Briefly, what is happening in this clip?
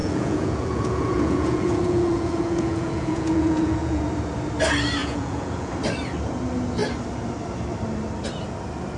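MTR M-Train running, heard from inside the carriage.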